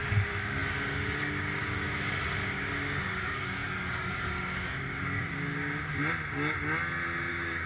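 Arctic Cat snowmobile engine running under way, holding a steady pitch and then rising and falling a few times about two-thirds of the way through.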